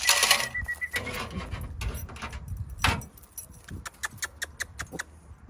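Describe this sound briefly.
A dog's metal chain jangling and clinking as the dog moves.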